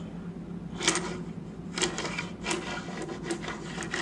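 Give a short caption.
Coins scraping and clicking on a hardwood floor as they are slid around by hand.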